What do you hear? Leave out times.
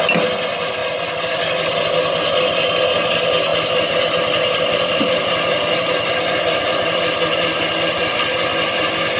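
Small benchtop metal lathe running steadily, its motor and spindle giving a constant whine as the chuck spins.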